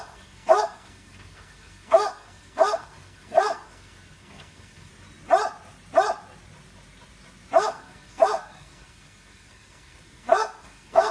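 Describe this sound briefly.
A dog barking at a monitor lizard.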